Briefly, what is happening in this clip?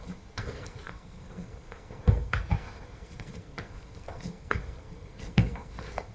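Oiled hands punching down risen yeast dough in a plastic bowl.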